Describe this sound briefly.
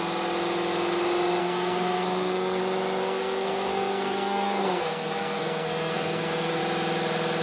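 2018 Camaro SS's 6.2-litre LT1 V8, fitted with long-tube headers, an X-pipe and the stock NPP exhaust, running a full-throttle pull on a chassis dyno.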